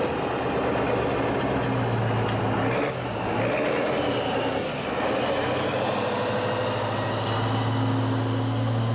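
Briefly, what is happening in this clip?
Tatra 813 8x8 trial truck's diesel engine working under heavy load as the truck climbs a steep sandy slope.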